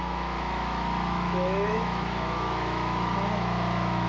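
Tugboat engine-room machinery running with a steady low drone, growing louder over the first second or two and then holding even.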